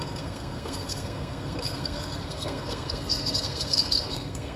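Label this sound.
chirring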